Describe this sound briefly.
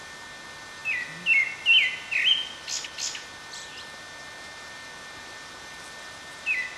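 Wild birds calling.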